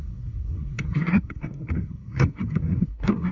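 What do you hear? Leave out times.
Muffled sound of a camera held underwater while snorkelling.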